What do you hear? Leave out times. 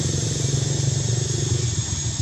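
A steady low engine rumble, like a motor running close by, with a constant thin high-pitched whine above it.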